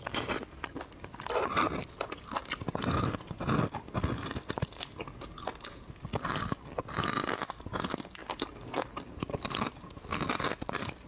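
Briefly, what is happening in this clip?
Close-miked eating of spicy braised beef bone marrow: wet chewing, biting and mouth sounds as the soft marrow is scooped and sucked from the bone pieces, in an irregular run of small clicks and smacks with louder clusters now and then.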